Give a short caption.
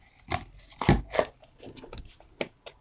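Plastic lid being fitted and pressed down onto a plastic tub.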